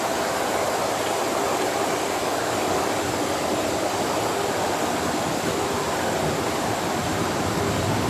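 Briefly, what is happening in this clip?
Mountain stream rushing over rocks in a gorge.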